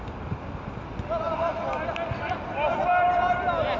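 Players on a soccer pitch shouting and calling to each other, several voices coming in about one and a half seconds in, over a steady outdoor background hiss.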